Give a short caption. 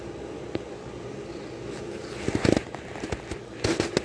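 Kitten licking and rubbing against a cotton shirt close to the microphone.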